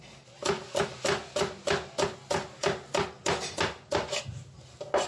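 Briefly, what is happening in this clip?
Kitchen knife chopping fresh coriander and green chillies finely on a plastic cutting board.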